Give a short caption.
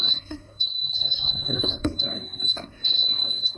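Instant Vortex air fryer's control panel beeping as its dial is turned to raise the cook time.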